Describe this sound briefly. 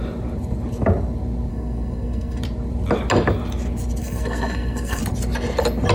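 A few light taps and clicks of small metal jewellery tools being handled at a bench, over a steady low hum.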